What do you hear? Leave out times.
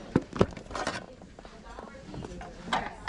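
Background voices of people talking, with scattered short knocks and clicks of cardboard game boxes being handled and shifted on a crowded table.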